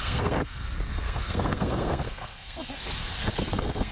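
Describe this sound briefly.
Zipline trolley running down the steel cable with wind buffeting the microphone.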